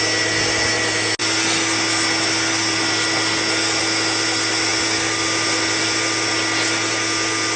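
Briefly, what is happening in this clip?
A power tool's electric motor running at a steady speed.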